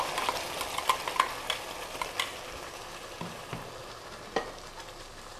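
Chopped onions frying in oil in a kadai, sizzling and crackling as ground masala paste is poured onto them. The crackles are thick for about three seconds, then thin out while the sizzle fades quieter.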